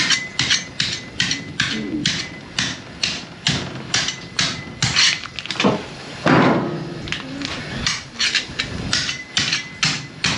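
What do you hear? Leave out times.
A cleaver chopping steadily through an alligator gar's hard, armoured scale skin.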